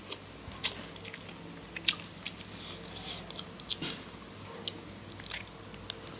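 Close-up chewing and biting on a mouthful of food, with scattered sharp crunches and clicks, the loudest about a second in.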